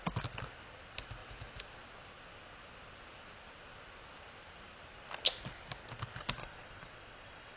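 Computer keyboard keys being typed in short bursts: a quick run of taps at the start, a few more just under one and a half seconds in, and a louder flurry about five seconds in.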